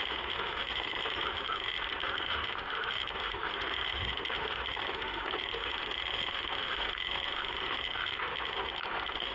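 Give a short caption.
Bicycle riding on asphalt, heard from a camera mounted on the bike.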